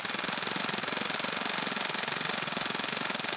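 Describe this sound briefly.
M16 fitted with a belt-fed .22LR conversion upper firing one long full-auto burst.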